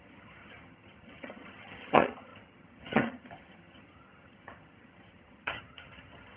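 Two sharp knocks about a second apart, then a lighter tap and another knock as a whiteboard duster is put against the board.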